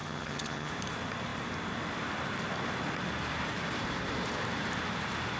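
Steady outdoor background noise, an even rushing hiss that grows slightly louder, with a faint high steady tone under it and a few light clicks in the first second.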